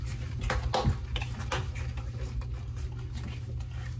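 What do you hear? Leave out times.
Mouths crunching and chewing a spicy hot-challenge chip: a few sharp crunches.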